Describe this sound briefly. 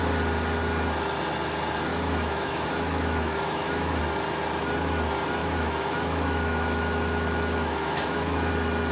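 Tractor engine powering a backhoe, running steadily.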